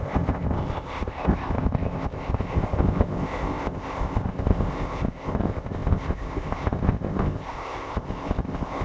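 Black Diamond Express passenger train running at speed: a steady, loud rumble with wind buffeting the microphone.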